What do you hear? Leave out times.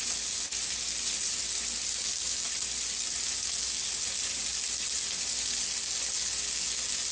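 A frying pan of diced tomatoes, onion and corned pork sizzling steadily on the stove.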